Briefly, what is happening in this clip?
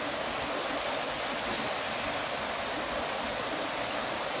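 Water fountain splashing and falling steadily into its basin, an even, unbroken rush of water.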